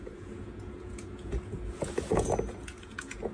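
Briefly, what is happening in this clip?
Scattered small plastic clicks and rattles.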